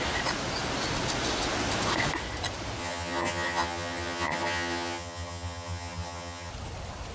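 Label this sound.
knife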